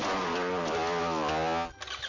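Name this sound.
motorcycle engine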